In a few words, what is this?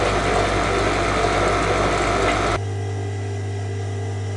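sewing machine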